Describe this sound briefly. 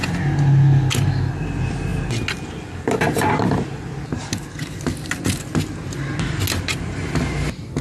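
Scattered light clicks and knocks as hands pull at the wiring and ribbon cable of an old DVD player's metal chassis and handle its parts.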